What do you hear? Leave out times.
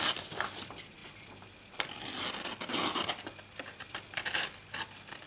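Sheet of paper rustling and ripping as a dull Buck knife blade is pushed through it, snagging and tearing the paper in ragged bursts rather than slicing cleanly.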